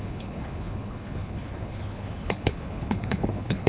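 A run of light, sharp metallic clicks and taps, irregular and about six a second, starting about two and a half seconds in: a hand tool working at the nut of a Land Rover Series 2a differential's pinion flange.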